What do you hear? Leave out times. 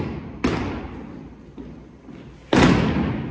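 Drill team's synchronized stomps on a wooden gym floor, each one ringing out in a long hall echo.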